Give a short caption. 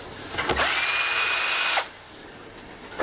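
Ryobi 12-volt cordless drill driver backing screws out of kitchen cabinet door hardware, running in three bursts, each whine rising in pitch as the motor spins up and the third the longest.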